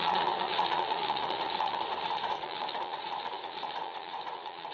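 Running machinery: a steady, rapid mechanical rattle that slowly fades away, heard through a thin old-film soundtrack with faint crackle.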